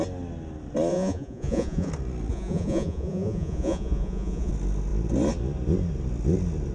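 Motorcycle engines revving up and down in short repeated blips while riding slowly on dirt, with a few sharper, louder revs.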